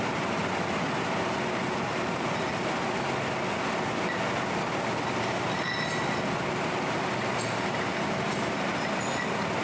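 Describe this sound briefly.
Vibratory bowl finisher running, its load of steel shot media and aluminum parts churning in a soapy compound to deburr them: a steady, dense metallic rattling hiss, with a couple of brief faint rings.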